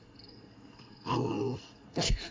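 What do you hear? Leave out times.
Two puppies play-fighting, with low, rough growling and scuffling.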